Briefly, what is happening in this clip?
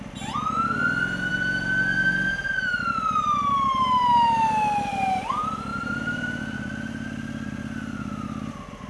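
KTM 790 Duke's parallel-twin engine running steadily on the move.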